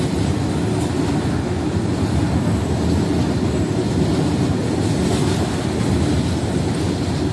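Goods train of BTPN tank wagons running past at speed, close by, with a loud, steady noise of its wheels on the rails.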